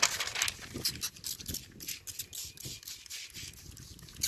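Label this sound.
butcher paper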